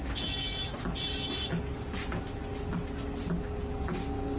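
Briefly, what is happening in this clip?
Inside a running coach bus.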